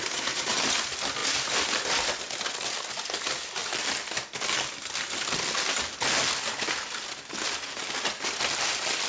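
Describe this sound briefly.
Crumpled aluminium foil crinkling and crackling as it is pulled and peeled open by hand, a continuous dense rustle with many sharp crackles.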